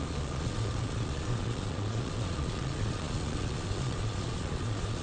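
Steady low machine hum with a faint, thin high tone above it, unchanging throughout, such as air conditioning or a refrigeration unit running in the room.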